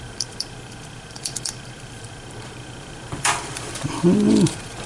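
Small sharp plastic clicks and taps of tiny motor-wire connectors being worked into a micro quadcopter's flight controller plugs, with the loudest click about three and a half seconds in. A brief hummed grunt from a voice follows it.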